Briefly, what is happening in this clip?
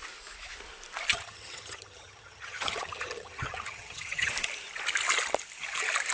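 Shallow stream trickling and lapping, with scattered faint knocks and rustles.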